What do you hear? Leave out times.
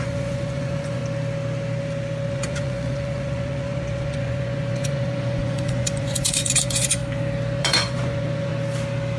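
Hot oil sizzling in a frying pan.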